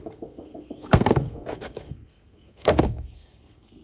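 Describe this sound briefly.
Three sharp knocks.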